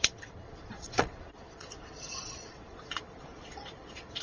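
Scissors snip through grilled pork belly with a sharp click just after the start, then quiet eating sounds: faint chewing and small scattered clicks, with a brief falling squeak about a second in.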